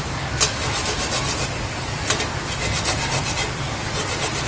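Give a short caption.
Sausage rubbed against a stainless steel grater: faint, repeated scraping strokes.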